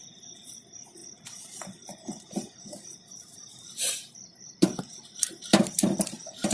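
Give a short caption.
Crickets chirping steadily in the background.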